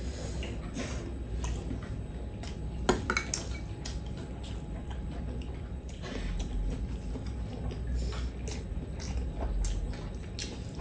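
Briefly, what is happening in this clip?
Metal spoons clinking and scraping against ceramic serving bowls and steel plates as food is dished up, with scattered sharp clinks.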